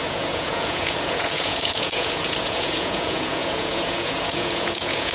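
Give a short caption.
Crispy fried-chicken crust crackling faintly as a coated chicken piece is torn apart by hand.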